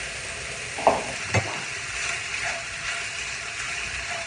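Diced knacki sausages and onion sizzling steadily in a frying pan, with a couple of short knocks about a second in and a spatula stirring through the pan near the end.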